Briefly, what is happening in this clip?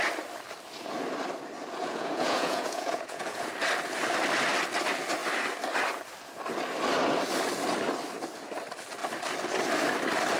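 Snowboard sliding and carving over groomed snow.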